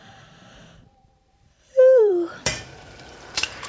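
A loud, short falling tone about two seconds in. Then, from near the end, a stainless steel saucepan on a stovetop: a utensil clinking against the pan and a steady hiss as noodles are stirred in it.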